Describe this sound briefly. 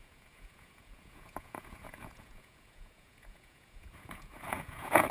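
Water splashing and sloshing while a hooked fish is played on a fly rod in a river.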